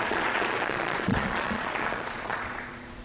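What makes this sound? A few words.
applause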